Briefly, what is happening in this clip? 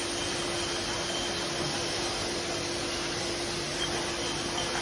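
Bottling-line machinery running: a steady mechanical drone with a constant hum from the motors and conveyors.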